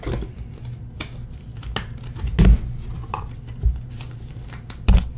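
Trading cards and clear plastic toploaders being handled, slid and stacked on a table: soft rustles and light clicks, with a louder tap about two and a half seconds in and another near the end.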